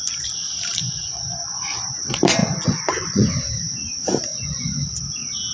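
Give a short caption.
A hooked bluegill splashing at the surface as it is reeled in, with a few sharp knocks.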